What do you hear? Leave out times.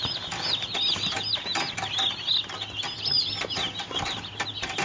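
A crowd of Cornish Cross broiler chicks peeping continuously, many high chirps overlapping.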